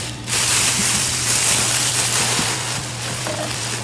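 Crinkly plastic packaging being handled and pulled open by hand in a cardboard shipping box: a crackling rustle, loudest from about half a second in until about two and a half seconds in.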